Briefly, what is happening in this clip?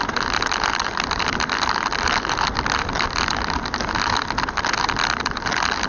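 Handcycle rolling along a rough asphalt road: a steady, dense rattle of its chain, frame and tyres.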